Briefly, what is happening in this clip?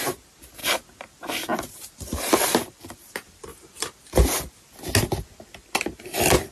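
Hands handling a cardboard box.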